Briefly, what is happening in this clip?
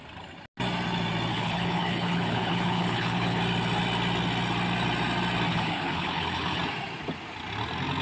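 Kubota tractor's diesel engine working under load as it pushes mud with its front blade through a flooded field.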